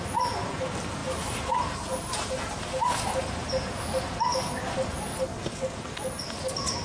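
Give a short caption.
Animal calls from the surrounding trees.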